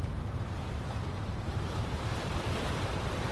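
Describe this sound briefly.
Strong Santa Ana wind rushing through a pine tree, with a low rumble of wind buffeting the microphone.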